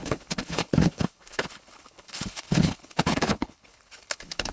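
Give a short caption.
PVC dust-collection pipe and a plastic wye fitting being handled and pushed together: irregular rubbing, scraping and knocks, with quiet pauses between them.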